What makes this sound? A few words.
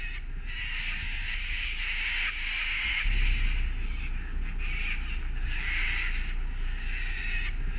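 bird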